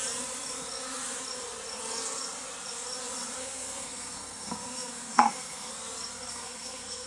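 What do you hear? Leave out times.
Honeybees flying in numbers around an opened top-bar hive, a faint steady hum of wings. The colony is pouring out because the hive has no entrance yet.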